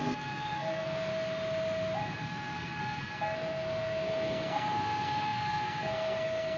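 Railway level-crossing warning alarm sounding a slow two-tone pattern, a higher and a lower note alternating about every second and a quarter, over the steady low hum of road traffic waiting at the crossing.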